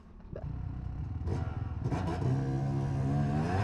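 Dirt bike engine coming in about halfway, revving up with its pitch rising, then held at higher revs and getting louder.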